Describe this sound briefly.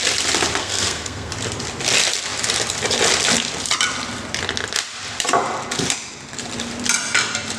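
Clear plastic wrapping crinkling and rustling as it is pulled off wooden cutting boards by hand.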